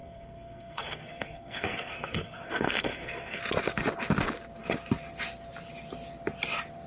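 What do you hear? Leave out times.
Kittens tussling and scampering on a blanket in a pen.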